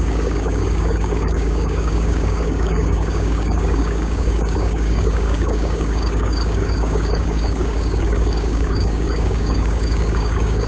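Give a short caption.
Watersnake T24 electric trolling motor running steadily, a low hum with several steady tones.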